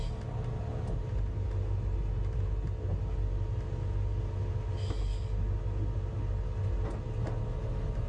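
A sport-fishing boat's engine running at a steady, low pitch, with two brief high-pitched squeals, one near the start and one about five seconds later.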